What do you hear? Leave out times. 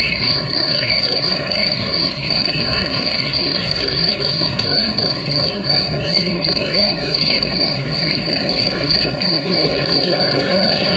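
Crickets chirping in a steady, fast-pulsing high trill.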